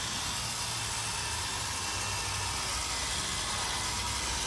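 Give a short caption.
Cordless drill running steadily, spinning a 500-grit sanding pad dry against a plastic headlight lens to cut off the oxidised surface layer, a continuous hissing grind over the motor's hum.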